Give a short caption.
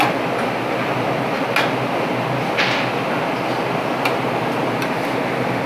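Metal spoon clinking and scraping against a metal roasting pan while basting fish with sauce: a handful of short, sharp clicks at irregular intervals over a steady background hiss.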